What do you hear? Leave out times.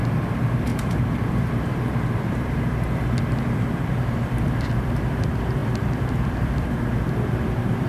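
Steady low rumble of a JR Central N700A Shinkansen train running at speed, heard inside the passenger cabin.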